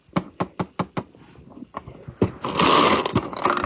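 Plastic toy bingo ball machine being worked to draw a ball: a quick run of about seven sharp plastic clicks, then a loud burst of small plastic balls rattling for about a second near the end.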